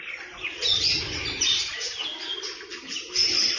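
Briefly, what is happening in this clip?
A flock of small caged birds chirping and twittering in a dense, continuous chatter.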